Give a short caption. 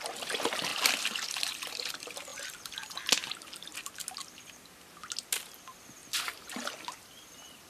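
Stream water sloshing and trickling as a large woven bamboo basket is dipped and lifted through shallow water to scoop for river snails, water draining out through the weave, in uneven swells. Scattered sharp clicks and knocks from handling the basket and its catch.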